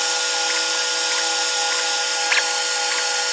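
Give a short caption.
Anet A8 3D printer running its auto bed-levelling routine in sped-up footage: a steady high whine from its stepper motors and fans.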